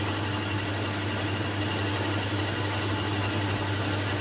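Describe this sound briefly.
Vintage English-made bandsaw from the 1920s or 30s running, with a steady motor hum under a constant hiss.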